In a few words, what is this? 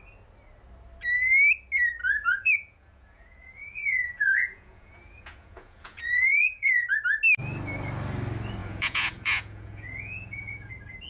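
shama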